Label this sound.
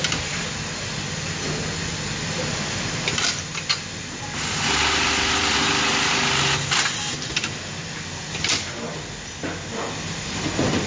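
sewing machine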